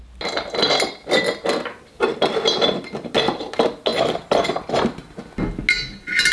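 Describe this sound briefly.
Ryobi angle grinder with a cut-off disc cutting through aluminium extrusion and a metal rod, in several short takes of steady cutting noise.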